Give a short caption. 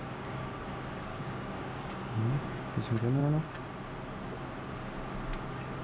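A steady machine hum with several fixed tones, slowly growing louder, with a few sharp clicks from a hand-lever sheet-metal shrinker-stretcher squeezing a metal strip in its jaws.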